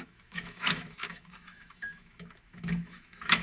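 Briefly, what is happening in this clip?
Irregular clicks, taps and light rattles of small parts handled by hand at the back of a lamp housing: a halogen bulb's wire spring clip, plastic connectors and metal spade terminals.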